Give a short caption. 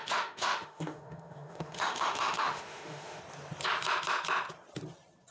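Kitchen tap running while greens are rinsed under the stream.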